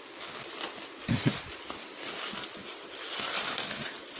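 Bubble wrap and plastic film crinkling and rustling as hands pull it off a coil of wire, with a couple of soft handling bumps about one and a half seconds in.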